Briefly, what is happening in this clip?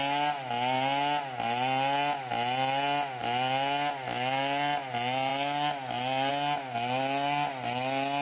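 STIHL two-stroke chainsaw ripping lengthwise through a palm log, running at high revs under load.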